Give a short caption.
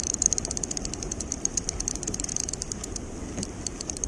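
Spinning reel's drag clicking in rapid bursts as a hooked fish pulls line off against the bent rod.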